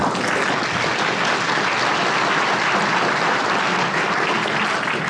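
Audience applauding: many hands clapping at a steady level, dying away near the end.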